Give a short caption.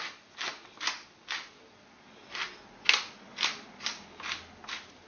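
Hand-twisted pepper mill grinding black peppercorns.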